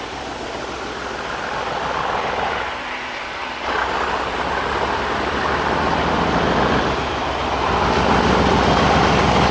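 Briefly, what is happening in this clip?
A British Rail Class 37 diesel locomotive approaches and passes under power with a train of box wagons, the engine growing steadily louder.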